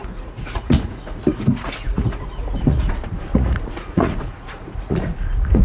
workum, het zool: marina, berth h - the city, the country & me: marina berth
short soundwalk over marina berth
the city, the country & me: august 1, 2012